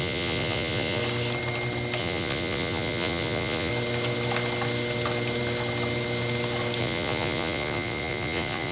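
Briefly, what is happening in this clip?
Electric potter's wheel motor starting up and running steadily, a hum with a high whine that wavers slightly now and then.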